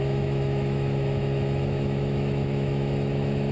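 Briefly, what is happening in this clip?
A low rumble with a few faint clicks.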